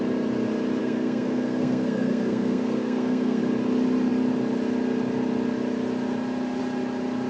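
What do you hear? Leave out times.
Hardy Navigator motor boat's engine running steadily under way, heard from inside the wheelhouse.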